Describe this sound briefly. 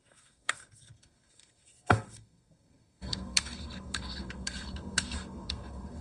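Small metal ticks and scrapes of a hex key turning a cap screw into an aluminium box's faceplate.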